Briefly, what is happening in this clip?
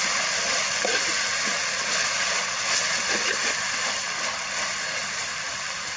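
Chopped red chillies and garlic sizzling in hot oil in a metal wok, stirred with a metal spatula that ticks against the pan now and then.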